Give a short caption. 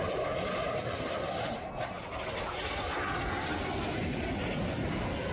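Twin jet engines of a Blue Angels F/A-18 running at high power as it passes low and pulls up into a steep climb.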